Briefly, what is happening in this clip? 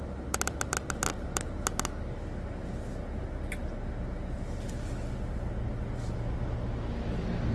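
Diesel semi tractor hauling an oversize-load mobile-home section passes close by, heard from inside a stopped car.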